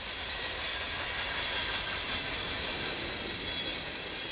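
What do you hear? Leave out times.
Freight cars of a passing train, tank cars, covered hoppers and coil cars, rolling by close up with steady wheel and rail noise and a high hiss.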